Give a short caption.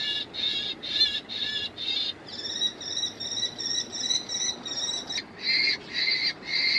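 Acoustic gull deterrent's loudspeaker broadcasting bird calls.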